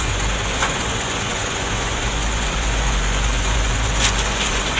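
Dump truck engine idling steadily with a low hum, while the raised tipper bed is lowered after dumping its load.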